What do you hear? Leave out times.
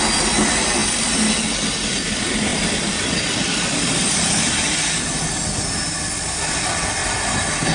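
Class 56 diesel locomotive running light engine, its Ruston-Paxman V16 diesel engine running steadily as it approaches.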